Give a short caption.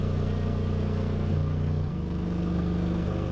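Sundown Audio X12 V2 12-inch subwoofer playing free air with no enclosure, its cone making long excursions.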